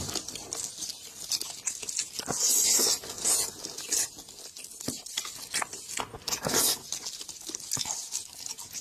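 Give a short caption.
Spiced sheep's head meat being torn apart by hands in plastic gloves, with wet sticky pulling and irregular clicks, close to the microphone, mixed with chewing.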